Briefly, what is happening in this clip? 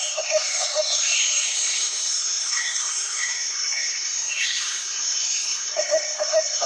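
A nature soundscape of insects and birds: a steady high insect drone underneath, bird calls in runs of quick repeated notes and short downward chirps, and three long runs of loud pulsed calls.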